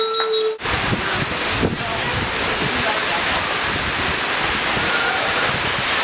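A steady held tone cuts off abruptly under a second in. Then wind buffeting the camcorder's microphone takes over as a loud, steady rumbling rush with gusts.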